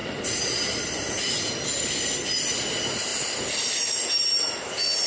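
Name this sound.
freight train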